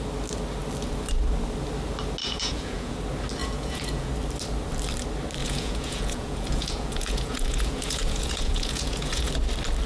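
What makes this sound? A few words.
whisk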